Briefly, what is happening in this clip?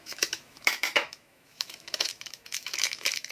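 Clear plastic wrapper on a bar of soap crinkling and crackling in the hands as it is cut open with scissors and peeled away. The crackles are irregular.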